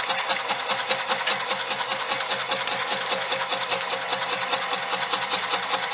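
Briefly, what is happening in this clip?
Old power hacksaw (motor-driven reciprocating machine saw) cutting through a steel rod, its blade rasping back and forth in an even rhythm.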